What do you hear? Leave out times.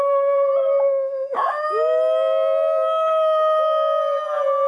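Ten-month-old basenji howling.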